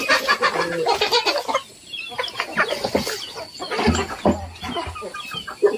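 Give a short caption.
Village chickens (ayam kampung) clucking, several birds calling at once in quick, overlapping clucks.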